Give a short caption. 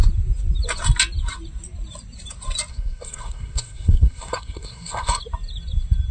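Chickens clucking amid scattered short, sharp knocks and clicks, over a low rumble.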